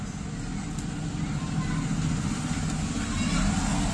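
Steady low background rumble of the kind road traffic makes, with a single faint click about a second in.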